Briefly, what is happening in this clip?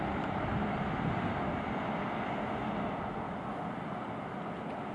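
A fire truck's heavy diesel engine driving past with no siren.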